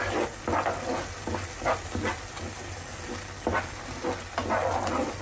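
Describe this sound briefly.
Wooden spoon stirring a thick tomato-and-pepper sauce in a frying pan: irregular scrapes and soft knocks against the pan in bunches.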